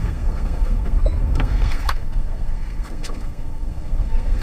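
Boat engine idling with a steady low rumble, with a few light clicks and knocks.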